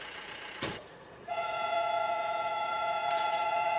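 A train horn gives one long, steady blast of two notes together, starting about one and a half seconds in and running to the end. A single sharp knock comes just under a second in.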